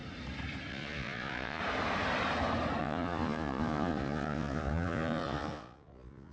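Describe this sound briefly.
Electric commuter train running past on the tracks, a steady rumble and rush that swells louder.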